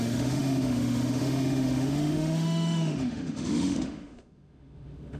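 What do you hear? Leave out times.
Supercharged alcohol-burning 484 Keith Black Hemi idling with a steady tone, its revs dipping briefly a few times.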